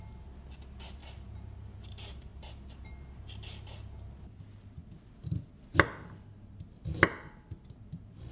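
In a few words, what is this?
chopping knife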